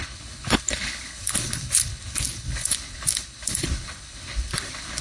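Light, irregular metallic clicks from a Seiko 7002 dive watch being turned and handled in the fingers, bunched in the middle of the stretch.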